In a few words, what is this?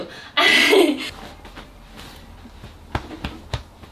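voice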